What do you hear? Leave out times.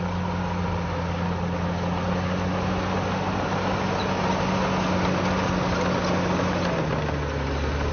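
Heavy diesel engine of earthmoving machinery running steadily.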